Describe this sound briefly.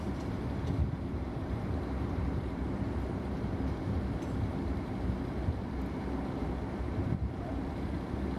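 Heavy diesel engine running steadily with a low hum, the crane's engine as it holds a rising pull on the bridge girder during a load test.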